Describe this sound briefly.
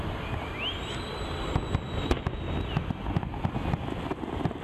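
Aerial firework shells bursting in a dense, continuous barrage of bangs and crackles with no pause.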